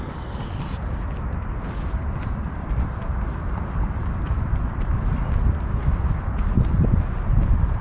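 Wind buffeting the camera's microphone: a low, uneven rumble.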